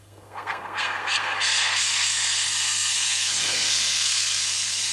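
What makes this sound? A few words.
blowtorch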